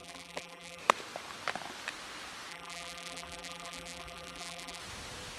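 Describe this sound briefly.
Plastic food tub being handled and set down on a stone wall.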